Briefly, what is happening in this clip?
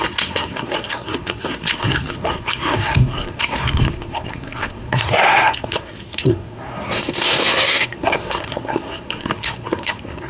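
Close-miked crunching bites and wet chewing of a pickled green pepper.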